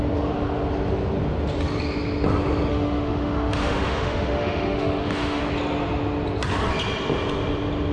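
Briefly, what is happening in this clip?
Badminton rally in a large, echoing indoor hall.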